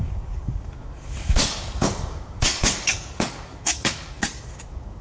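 Nico giant jumping-jack firecracker (Riesenknallfrosch) going off on the ground: about ten sharp bangs in an irregular run lasting some three seconds, starting about a second in.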